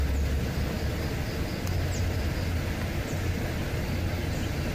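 Riverside ambience: a steady rush of noise with a gusting low rumble, a faint high pulsing insect call, and a few short high bird chirps spread through it.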